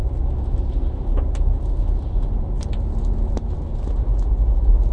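Car interior road noise while driving on a wet road in the rain: a steady low rumble of tyres and engine, with a few light ticks.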